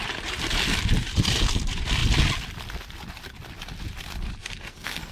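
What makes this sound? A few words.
wind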